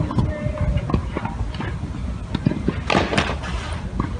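Tennis ball being struck by rackets and bouncing on a sand-filled artificial grass court during a rally. There are light knocks throughout, and one much louder, sharp racket hit close by about three seconds in.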